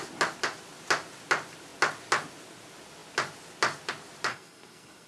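Chalk tapping against a blackboard while writing: about a dozen sharp clicks at uneven intervals, with a short pause near the middle.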